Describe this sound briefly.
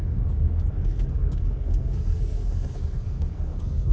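Steady low rumble of a car driving, heard from inside the cabin, with a few faint clicks.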